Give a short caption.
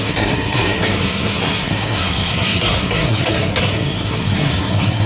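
Coal hopper cars of a long BNSF coal train rolling past on a steel girder bridge. A steady low rumble runs under repeated clusters of clicking and clattering as the wheels pass over the rail joints.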